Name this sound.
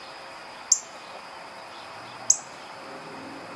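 northern cardinal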